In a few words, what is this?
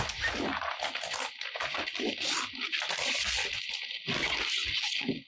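fabric rustling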